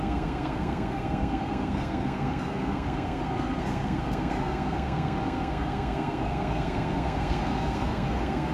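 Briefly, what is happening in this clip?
ChS7 electric locomotive pulling a passenger train out at low speed: a steady electric hum with a whine, growing gradually louder as it approaches, with a few light clicks from the wheels.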